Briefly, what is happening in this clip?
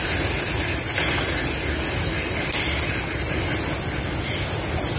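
Steady high-pitched drone of forest insects.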